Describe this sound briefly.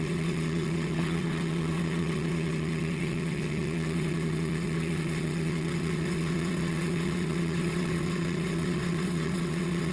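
Gator-Tail surface-drive mud motor's Vanguard air-cooled engine running hard and steady, pushing the boat through a shallow, muddy slough.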